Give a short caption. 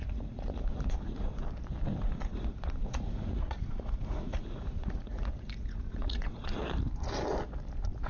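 Close-miked eating: a person chewing and biting food.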